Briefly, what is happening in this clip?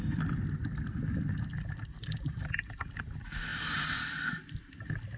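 Scuba diver breathing through a regulator, heard underwater: a low gurgling rumble of exhaled bubbles.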